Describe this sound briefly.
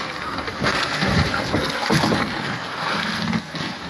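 Water lapping and sloshing around a hand-rowed boat, with wind buffeting the microphone.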